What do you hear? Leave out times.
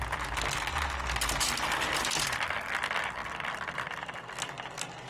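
Steel marbles clattering as they run through the Marble Machine X's new marble divider while it fills on its first test, a dense rattle of many small clicks over a low mechanical hum from the cranked machine.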